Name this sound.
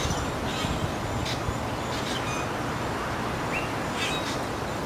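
songbird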